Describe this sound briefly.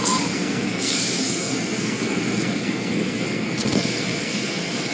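Automatic tunnel car wash machinery heard from inside the car: a steady rumble and hiss.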